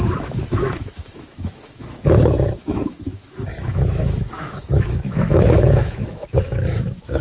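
Lionesses fighting, with loud snarls and roars in several bursts and short gaps between them.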